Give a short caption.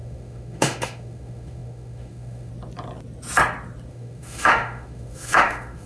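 Chef's knife chopping garlic and onion on a wooden cutting board. A few scattered knocks and separate cuts come first.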